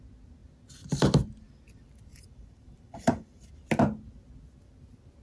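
Sharp little clicks and taps from small metal fishing tackle, a rigging needle and swivel, being handled against a tabletop: a quick cluster of taps about a second in, then two single clicks near the end.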